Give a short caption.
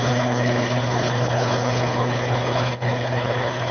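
STIHL SR 420 backpack mist blower running steadily: its small two-stroke engine drones evenly alongside the rushing air of the blower fan as it sprays.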